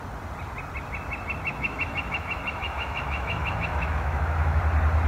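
A bird calling a quick run of short, high notes, about six a second, for some three seconds. A low rumble builds toward the end.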